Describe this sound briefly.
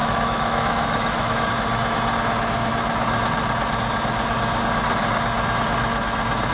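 Mack diesel engine of a 1981 Mack R686ST semi truck running steadily at low revs.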